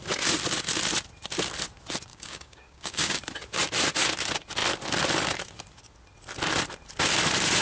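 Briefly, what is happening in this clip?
Handsaw cutting through a round wooden pole to slice off discs.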